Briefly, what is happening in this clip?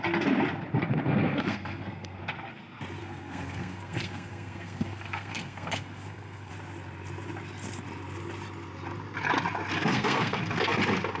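Broken rock and rubble crashing and clattering in a JCB 3DX backhoe bucket as it scoops and dumps into a tractor trailer.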